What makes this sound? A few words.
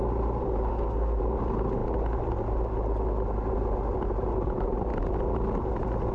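motorcycle engine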